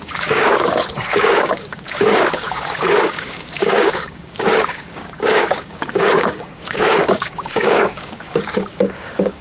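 Regular splashing strokes in the water at a canoe, about one every second.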